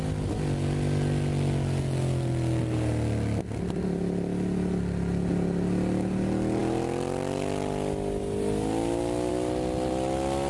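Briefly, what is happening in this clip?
Ducati Hypermotard 821 SP's Testastretta L-twin through a full Termignoni exhaust with dB eater, heard onboard while riding. The engine note climbs under throttle and drops at each gear change or roll-off, over and over along a twisty climb.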